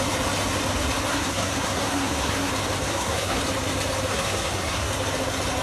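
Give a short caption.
Combine harvester running steadily with its unloading auger pouring threshed rice grain into a tractor trolley, a continuous engine hum with no change in pitch.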